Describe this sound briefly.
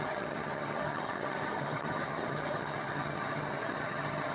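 Table saw ripping a board lengthwise along the fence, a loud steady whine of the blade in the wood.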